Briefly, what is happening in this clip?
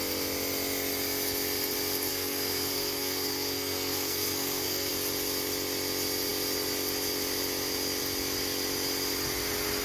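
Compressed-air spray gun hissing as it sprays finish.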